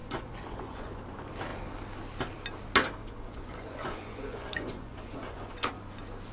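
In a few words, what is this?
kitchen tongs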